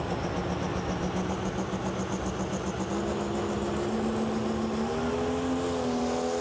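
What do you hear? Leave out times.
Turbocharged diesel pickup pulling a weight sled under full power. The engine note climbs and holds under heavy load, with a turbocharger whistle rising very high.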